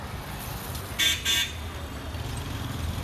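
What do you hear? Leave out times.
Street traffic noise with a steady low rumble of vehicles.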